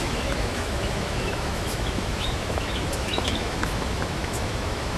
Rue Yves St Laurent, Marrakech, Morocco - Jardin Majorelle
Oiseaux dans le calme du jardin